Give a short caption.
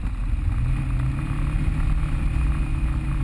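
Off-road vehicle's engine running while riding.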